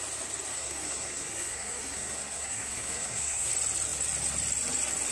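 A city bus engine running close by: a steady low rumble over general street traffic noise.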